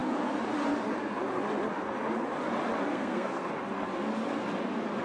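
Engines of several wingless open-wheel dirt-track race cars running hard as the pack races around the oval, their engine notes overlapping and rising and falling.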